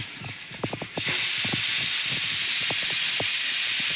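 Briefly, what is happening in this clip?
Babblers chirp faintly over scattered taps and clicks.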